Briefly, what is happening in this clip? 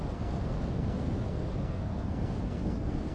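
Steady road noise of a car driving at highway speed: a low, even rush of tyres and wind on the microphone.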